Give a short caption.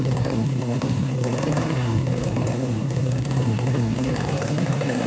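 Yamaha Jupiter Z single-cylinder four-stroke engine, bored up to 200cc, running loud through an open racing exhaust.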